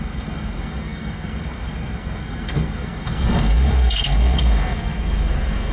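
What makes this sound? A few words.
van engine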